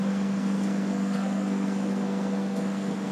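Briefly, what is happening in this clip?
Wood CNC perforating machine running with a loud, steady hum.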